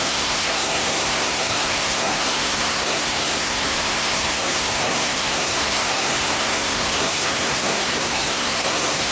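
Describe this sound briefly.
Iguazú Falls' waterfalls crashing into the gorge: a steady, unbroken rush of falling water, heavier in hiss than in rumble.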